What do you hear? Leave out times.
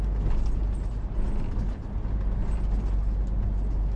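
Steady low drone of a MAN truck's diesel engine and road noise, heard inside the cab while driving, with a few light rattles and clicks from the cab.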